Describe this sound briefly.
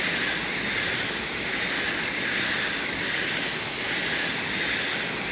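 Eurostar high-speed train passing through a station at speed, without stopping.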